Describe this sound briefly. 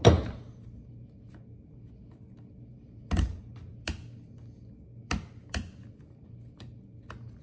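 Scattered clicks and knocks of small plastic and metal chainsaw parts being handled and snapped together as a carburetor and its throttle linkage are refitted.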